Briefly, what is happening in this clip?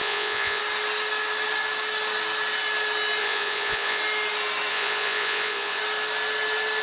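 Electric router clamped upside down, running at a steady high speed with a constant whine while a bearing-guided bit cuts the edge of a hand-fed bog oak handle scale.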